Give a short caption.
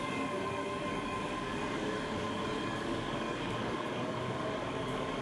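ScotRail electric multiple unit moving through the platform: a steady rumble of wheels on rail, with the whine of its electric drive in several held tones.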